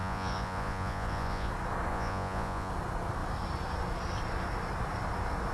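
Steady hiss with a faint low hum underneath and no distinct events.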